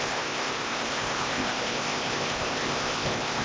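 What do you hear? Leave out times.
Mountain stream rushing and splashing over boulders and small cascades.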